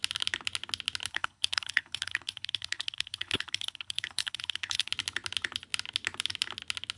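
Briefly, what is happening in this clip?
Continuous fast typing on a Daring Run DR-70F mechanical keyboard with an aluminum plate in a stack mount, HMX Sunset Gleam linear switches, no foam and GMK Olive Noir keycaps.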